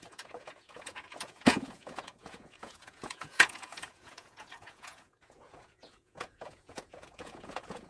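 Footsteps on open wooden stairs, with knocks and rattles from metal table-saw parts being carried, and two louder knocks about one and a half and three and a half seconds in.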